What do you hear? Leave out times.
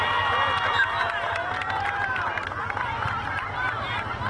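Many young voices shouting and calling over one another on a football field as a play is whistled dead and players regroup, with a steady low hum underneath.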